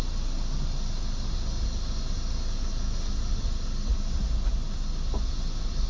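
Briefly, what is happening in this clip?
Steady low rumble of a 2004 Honda Accord EX idling, heard from inside the cabin, with a few light knocks and clicks.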